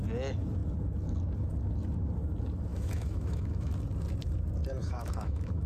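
Steady, loud low rumble of a car in motion, heard from inside the cabin, with two brief snatches of voice: one about half a second in, one near the end.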